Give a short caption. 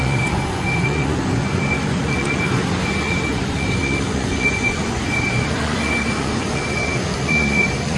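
Steady low rumble of street traffic.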